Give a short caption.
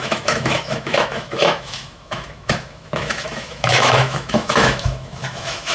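Cardboard shipping package being opened and handled by hand: scattered taps, scrapes and rustles.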